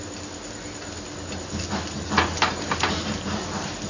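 Steel spatula scraping and tapping on an iron dosa tawa as it presses slices of bread toasting on it, with a run of short scrapes about two seconds in, over a low steady hum.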